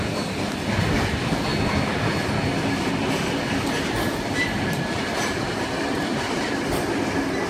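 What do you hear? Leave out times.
Heritage passenger carriage rolling out along the track, heard at its open window.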